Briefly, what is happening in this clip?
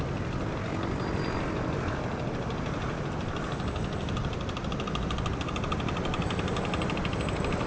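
Busy city street traffic.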